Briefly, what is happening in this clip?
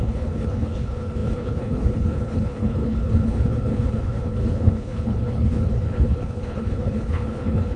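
Cab of a JNR EF63 electric locomotive running along the track: a steady low rumble with a constant hum of several steady tones.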